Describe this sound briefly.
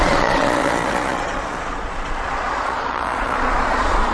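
Steady rumbling noise of a passing vehicle, with wind buffeting the microphone.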